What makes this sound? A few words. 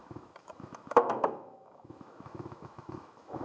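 paintball gun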